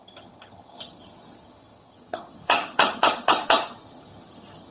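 Five quick, sharp knocks on metal with a short ring, about four a second, starting about two and a half seconds in and coming just after a fainter tap, during hand work on an engine mounted on a stand.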